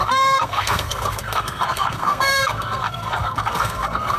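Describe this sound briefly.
A large flock of brown laying hens clucking and calling over one another, with frequent short, sharp squawks.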